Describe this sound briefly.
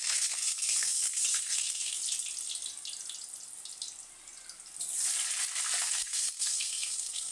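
Halved potatoes frying in hot mustard oil in an aluminium kadai, a loud crackling sizzle.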